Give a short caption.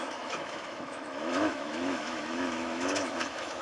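Off-road race car approaching and passing at speed, its engine pitch rising and falling quickly as the throttle works over whoops.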